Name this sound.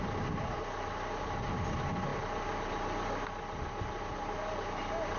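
car engine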